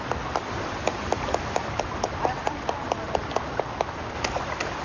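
Rapid, evenly spaced tapping, about four or five taps a second, over a steady hiss; the tapping stops near the end.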